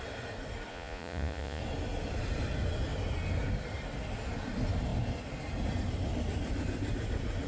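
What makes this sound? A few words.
freight train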